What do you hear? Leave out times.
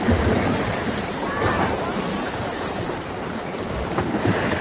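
Seaside wind buffeting the microphone over the wash of small waves.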